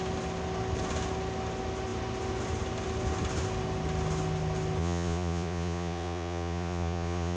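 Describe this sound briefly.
Inside an Alexander Dennis Enviro200 single-deck bus under way: the diesel engine runs steadily.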